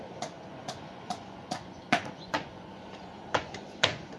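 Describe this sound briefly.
A hammer striking nails into the wooden boards of stair formwork.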